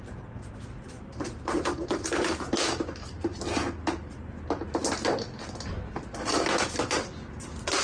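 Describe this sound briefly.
Hard plastic ball clattering and rattling over concrete pavers as a corgi pushes it along, in irregular bursts of clicks with short pauses between.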